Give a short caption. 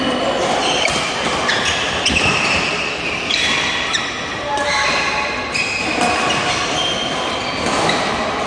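Badminton rackets hitting shuttlecocks.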